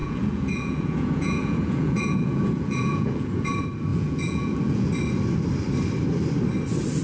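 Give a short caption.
New Jersey Transit commuter train arriving.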